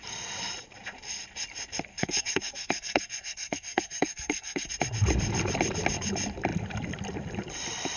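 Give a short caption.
Underwater sound of a diver's breathing gear.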